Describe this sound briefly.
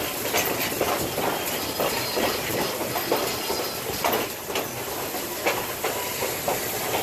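Passenger train in motion, heard from aboard a coach: steady running noise with wheels clacking and the car knocking and rattling, the clacks coming irregularly throughout.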